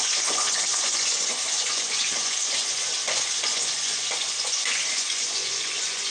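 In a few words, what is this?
frying food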